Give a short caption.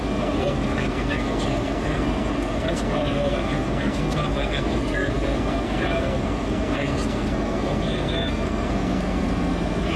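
Steady rumble inside a car cabin with the engine running, under indistinct voices.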